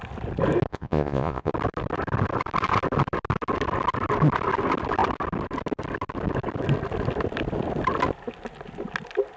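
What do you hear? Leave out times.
Underwater recording of a scuba diver's exhaled bubbles rushing and gurgling past the camera.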